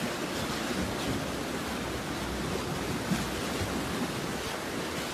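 Steady rush and splash of rough sea water churned up by a large pod of dolphins surfacing around a boat. There is one brief knock right at the start.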